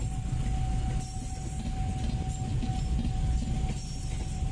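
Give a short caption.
Passenger coaches of a diesel-hauled KAI train rolling past close by: a steady low rumble of wheels on the rails with some clickety-clack, under a thin steady high tone.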